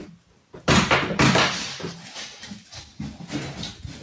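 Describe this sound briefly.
A door being handled.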